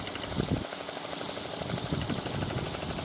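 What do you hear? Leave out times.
Stuart 10H model single-cylinder steam engine running backwards on live steam: a fast, even exhaust beat over a steady steam hiss.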